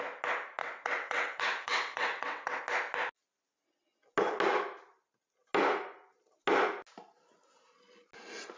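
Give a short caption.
A carving gouge cutting into a wooden relief panel, driven by quick, repeated taps of a mallet.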